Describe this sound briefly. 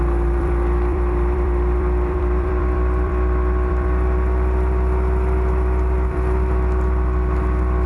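Bass boat's outboard motor running at low speed.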